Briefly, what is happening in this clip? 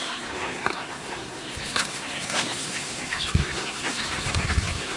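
Siberian Husky puppies, five and a half weeks old, making faint little dog sounds as they play.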